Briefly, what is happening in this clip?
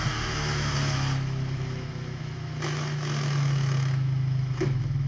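Quad (ATV) engine revved hard in four bursts during a burnout, with a wide hiss of spinning tyres in each.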